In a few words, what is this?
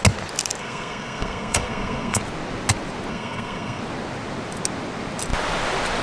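knocks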